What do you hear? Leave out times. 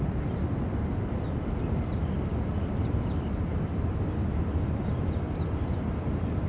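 Steady low outdoor background noise with faint short bird chirps scattered through it.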